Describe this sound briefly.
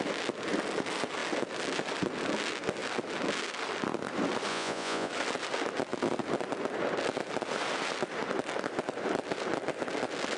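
Continuous dense barrage of fireworks and firecrackers: many overlapping bangs and crackles, with no pause.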